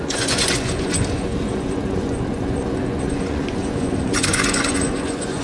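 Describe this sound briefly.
Ski edges scraping on hard, icy snow during giant slalom turns.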